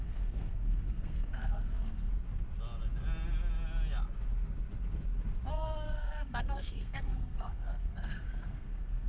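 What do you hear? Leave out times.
Steady low rumble of a car's engine and tyres on the road, heard from inside the moving car's cabin.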